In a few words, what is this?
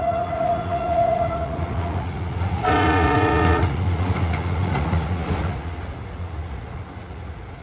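train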